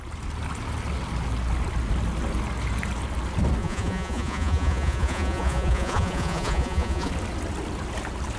Ruppichteroth, in front of DIY store
at the entrance of the DIY store: different small artifical fountains, water stones etc.
recorded july 1st, 2008.
project: "hasenbrot - a private sound diary"
Germany